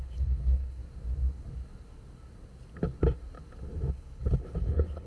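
Deep rumble of a passenger boat under way, heard from its open deck, with uneven gusts of wind buffeting the microphone from about two and a half seconds in.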